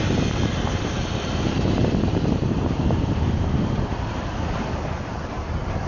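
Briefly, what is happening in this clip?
A Ford Ranger pickup is driving through deep snow close by, its engine working as the tyres churn the snow. Wind buffets the microphone.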